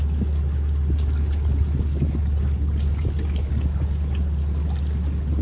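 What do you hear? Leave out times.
Inland motor cargo ship's diesel engine running with a steady low drone as the vessel moves slowly past, with water churning and splashing along its hull.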